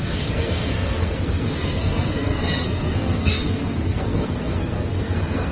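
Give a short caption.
Norfolk Southern freight train rolling past: a steady rumble of wheels on rail, with short high-pitched wheel squeals coming and going throughout.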